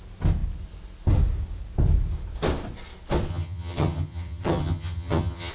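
A string of soft thumps, about every two-thirds of a second, as a person hops in a crouch and bumps down onto a bed, with bedding rustling near the end.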